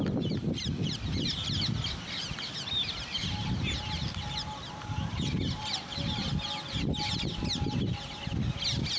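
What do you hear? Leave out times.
Outdoor birdsong: many short, high chirps in a dense, continuous chorus.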